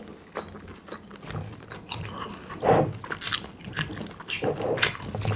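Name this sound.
chewing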